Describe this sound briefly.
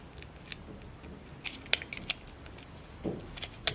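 Small plastic doll being handled while a soft plastic dress is pushed onto it: scattered sharp plastic clicks and light rustling.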